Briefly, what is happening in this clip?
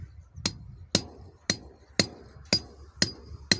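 Hammer striking steel reinforcing bar.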